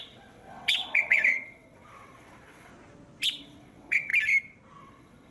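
Red-whiskered bulbul singing: short, loud phrases of sharp whistled notes, each falling in pitch, in five quick bursts a second or so apart.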